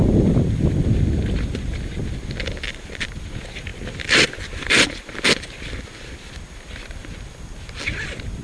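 A gaiter being fastened over a hiking boot: clothing rustles and handling noise, then three short, sharp ripping rasps about half a second apart around the middle.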